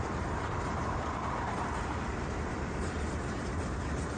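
Car engine idling steadily, warming up on a cold morning, with faint rubbing of a fingertip across frosted window glass.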